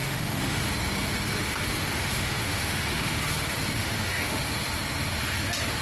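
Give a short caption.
Steady street traffic noise, a low rumble of passing vehicles.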